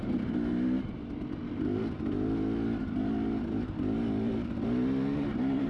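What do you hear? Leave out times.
Husqvarna TX300 two-stroke dirt bike engine, heard from on the bike, revving hard and continuously.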